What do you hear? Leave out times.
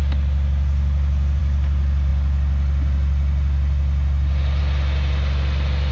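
Heavy earthmoving machine's diesel engine running steadily with a deep low hum.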